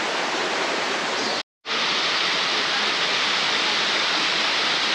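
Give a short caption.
Stream water rushing steadily, a loud even hiss of flowing water.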